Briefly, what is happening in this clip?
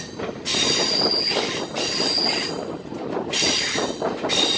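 Passenger train coaches running round a curve: the steel wheels' flanges squeal in repeated high-pitched bursts over a steady rumble of wheels on the rails, heard close from a coach doorway.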